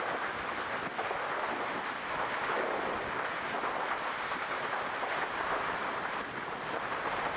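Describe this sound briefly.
A steady, loud rushing roar at the rim of a lava-filled pit crater, swelling gently now and then, with no separate bangs or knocks.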